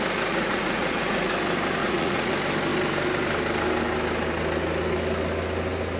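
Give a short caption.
Komatsu backhoe loader's diesel engine running as the machine pulls ahead.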